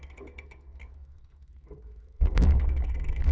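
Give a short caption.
Camera-mounted cyclocross bike: heavy wind rumble and jolting knocks over a rough dirt course.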